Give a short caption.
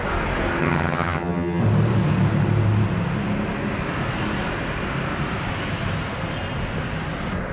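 Road traffic passing close by, with a motor scooter riding past.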